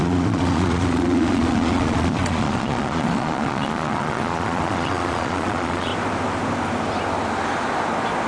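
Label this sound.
vehicle engine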